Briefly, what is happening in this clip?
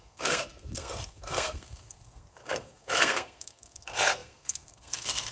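Hand scraper scraping zebra mussels off a boat pontoon in irregular strokes, the shells crunching and clinking as they break loose and drop, with a few short pauses.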